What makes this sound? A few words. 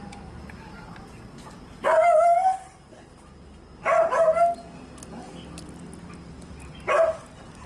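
dog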